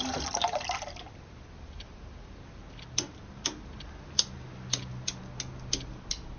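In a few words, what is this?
gas stove igniter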